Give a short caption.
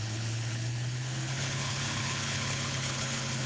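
Plymouth GTX's fuel-injected 440 V8 running steadily at idle.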